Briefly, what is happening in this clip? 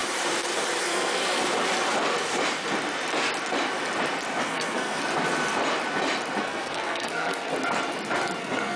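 Ohmi Railway electric train passing through a station platform, its wheels clacking in close pairs over the rail joints as each bogie goes by, over the running noise of the cars.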